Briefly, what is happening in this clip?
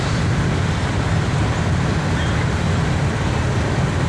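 Covered hopper cars of a Canadian National freight train rolling past: a steady rumble of wheels on rail, with a few faint clicks.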